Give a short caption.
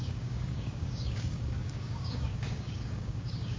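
Steady low rumble with scattered faint chirps.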